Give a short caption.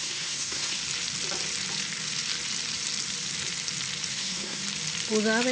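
Prawns and vegetables stir-frying in a hot non-stick wok: a steady sizzle with the spatula scraping and ticking against the pan.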